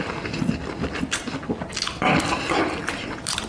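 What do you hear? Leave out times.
Close-miked eating: a person biting into braised beef rib meat, tender enough to come off the bone, and chewing it with wet smacking sounds in irregular bursts.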